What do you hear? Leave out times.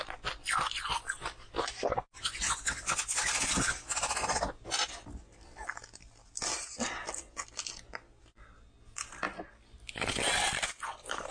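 Close-up crunching of a person biting and chewing a block of frozen, foamy flavoured ice: dense crackling crunches with a few short pauses between mouthfuls.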